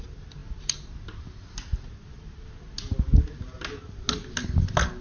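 Small alloy-and-plastic toy motorcycle being handled and turned over in the hands on a table: scattered light clicks and knocks, more frequent in the second half.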